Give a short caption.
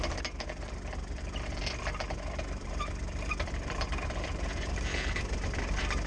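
Kawasaki Mule utility vehicle's engine running steadily, with scattered clicks and rattles from the towed bale carrier.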